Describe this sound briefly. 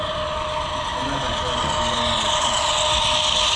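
HO scale model train rolling past on the layout's track.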